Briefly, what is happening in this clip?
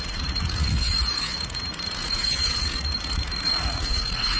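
A fishing reel being worked against a hooked rainbow trout, its drag slipping and clicking as the fish pulls. The angler judges the drag set too loose.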